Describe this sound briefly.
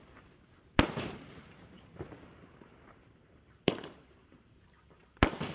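500-gram consumer fireworks cake ('No Guts No Glory') firing shot after shot.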